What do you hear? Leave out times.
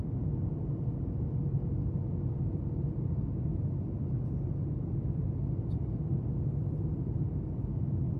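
Jet airliner cabin noise on approach: a steady low rush of engines and airflow over the extended flaps, with a faint steady hum.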